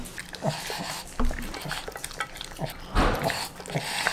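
A dog eating greedily from a stainless steel bowl: wet, sloppy chewing and licking with snuffling breaths, and a few knocks of the muzzle against the bowl, the loudest about one and a half seconds in.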